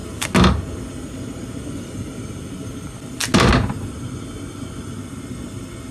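Two short, sharp knocks about three seconds apart, each a light click followed at once by a louder knock, over faint room hum.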